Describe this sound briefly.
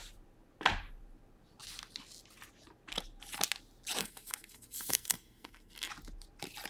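Baseball trading cards handled by hand: short scratchy slides and rustles of card against card in irregular bursts.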